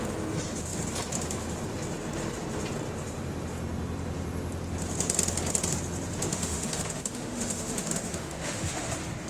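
Alexander Dennis MMC bus on the move, heard from inside the saloon: a steady low engine drone under road noise, with frequent rattles from the interior fittings.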